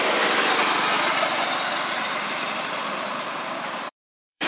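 Steady rushing background noise with no distinct events. About four seconds in it breaks off into half a second of total silence, then resumes.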